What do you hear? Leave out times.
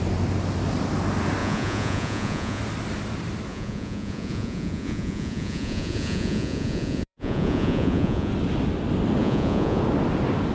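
Surf washing onto the beach.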